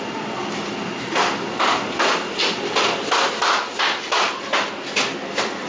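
A run of about a dozen sharp knocks, like hammer blows, at a steady pace of two to three a second. They start about a second in and last to the end, over a faint steady room hum.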